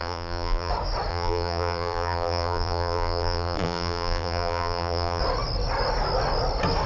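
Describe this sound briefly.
Crickets chirping steadily over night-time ambience.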